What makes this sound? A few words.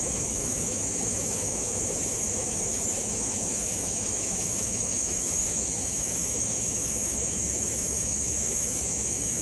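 insects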